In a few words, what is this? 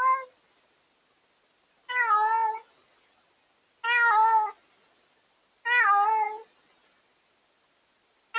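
cat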